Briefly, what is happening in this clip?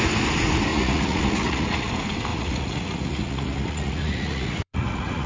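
Heavy diesel trucks climbing a steep hairpin bend, their engines running under load with tyre and road noise.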